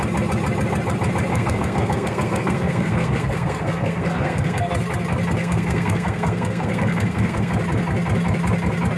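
Fishing boat's engine running at a steady speed, a fast, even pulsing of its firing strokes.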